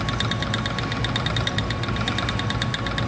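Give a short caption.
Ashford Elizabeth 2 spinning wheel running under steady treadling, its flyer and bobbin whirring with a rapid, even ticking over a low hum as yarn is drawn on.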